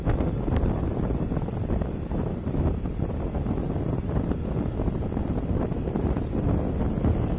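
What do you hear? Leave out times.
Wind buffeting the microphone of a phone carried on a moving vehicle, a steady low rumble with road and traffic noise underneath.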